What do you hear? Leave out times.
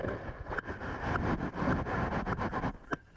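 Underwater sound around a scuba diver working a suction-dredge hose on bedrock: scattered small clicks and knocks.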